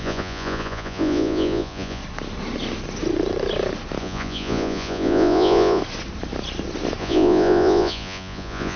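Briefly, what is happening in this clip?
Domestic cat purring while being stroked.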